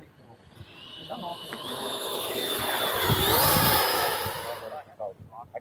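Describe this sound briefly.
Electric ducted-fan RC jet, a Freewing Mirage 2000, making three low passes. Each time its high whine and rushing air swell up loud and fade away, and the last pass is the loudest.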